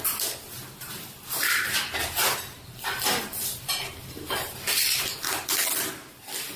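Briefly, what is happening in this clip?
Gloved hands scuffing and pressing on a freshly laid large floor tile, in short irregular rubs, with light ticks as plastic tile-leveling clips are set down.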